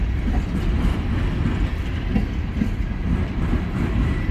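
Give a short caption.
Coal hopper cars of a freight train rolling past on the rails.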